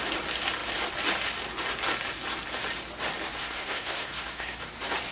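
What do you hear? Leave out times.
A plastic package of fluffy artificial craft snow crinkling and rustling as fingers pull the snow out of it onto paper, in soft irregular scrapes and ticks.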